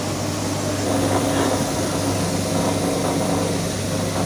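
A 1-ton horizontal ribbon feed mixer running, its ribbon agitator turning through dry livestock feed, with a steady mechanical hum.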